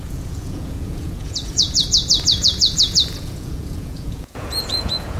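A small songbird sings a quick run of about nine high notes, each falling in pitch, then gives a few short high calls a second or so later, over a steady low background rumble.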